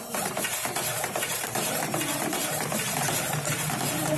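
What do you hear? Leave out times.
Epson L110 ink-tank inkjet printer, its housing removed, printing a page: the print-head carriage shuttles back and forth with a fast, even mechanical clatter.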